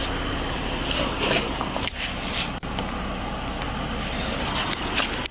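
Clothing rubbing and brushing against a body-worn camera's microphone in short scratchy bursts during a pat-down search, over a steady low rumble.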